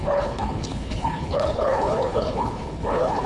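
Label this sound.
animal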